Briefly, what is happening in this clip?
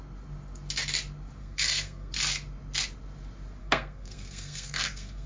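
Hand-twisted sea salt grinder crunching salt crystals.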